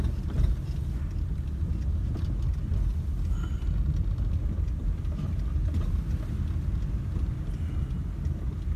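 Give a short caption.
Car driving slowly, heard from inside the cabin: a steady low rumble of engine and tyres, with a few sharp clicks along the way.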